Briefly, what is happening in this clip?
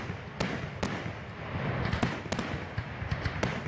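Fireworks display: aerial shells and comets going off in quick succession, dozens of sharp bangs and crackles over a continuous rush of noise.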